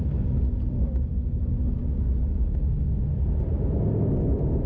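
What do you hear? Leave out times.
Inside the cabin of an ATR 72 turboprop rolling down a wet runway on landing: steady drone of the engines and propellers over rumble from the runway.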